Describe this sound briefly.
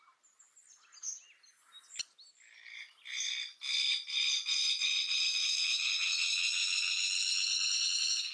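Fire-tufted barbet (takur api) calling.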